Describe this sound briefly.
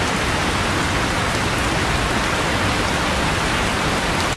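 Steady rain, an even hiss with scattered drop ticks.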